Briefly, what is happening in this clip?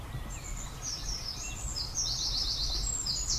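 Several songbirds singing, with high chirps and quick trills of rapidly repeated notes.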